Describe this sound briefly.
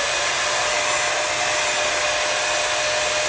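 Bissell Hercules Slim Vac commercial stick vacuum switched on in maximum power mode.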